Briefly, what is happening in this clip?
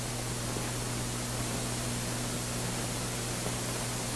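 Steady hiss with a low, even hum: the background noise of an old film soundtrack, with no other sound standing out.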